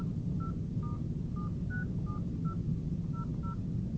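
iPhone XR dial-pad key tones: about ten short touch-tone beeps at an uneven pace as the star code *5005*7672… is typed on the emergency-call keypad, the code that starts the R-SIM unlock.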